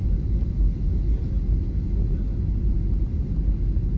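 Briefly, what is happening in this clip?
Jet airliner cabin noise on approach to landing: a steady low rumble of engines and rushing air, heard from inside the cabin at a window seat.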